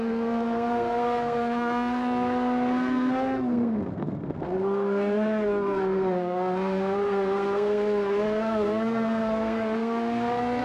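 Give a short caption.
Honda Civic Si race car's four-cylinder engine at high revs, heard from inside the car, pulling steadily on the straights.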